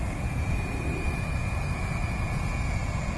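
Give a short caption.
Radio-controlled coaxial helicopter's small electric motors whining in flight, the pitch wavering up and down as the throttle changes, over a steady low rumble.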